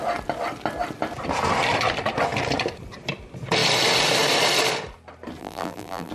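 Ninja electric food chopper running in short pulses, its blade rattling the contents around the plastic bowl, with the loudest steady burst lasting about a second just past the middle and cutting off sharply. Near the end, quieter scraping of a spatula stirring a thick mixture in a metal saucepan.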